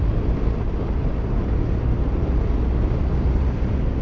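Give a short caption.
BMW R1200GS flat-twin engine running at road speed under a heavy, steady low rumble of wind on the microphone.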